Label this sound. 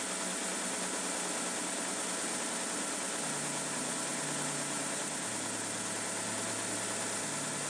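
belt sander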